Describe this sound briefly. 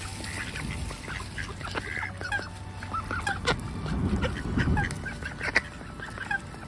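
Mallard ducks and other waterfowl calling with many short quacks and honks while they feed.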